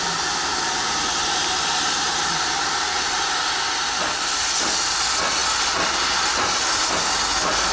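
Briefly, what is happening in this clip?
Steam locomotive 9681, a GWR-design 0-6-0 pannier tank.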